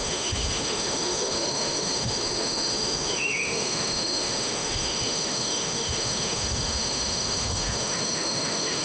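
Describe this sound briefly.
Steady high-pitched chorus of insects in tropical forest, with a few short, faint bird chirps over it.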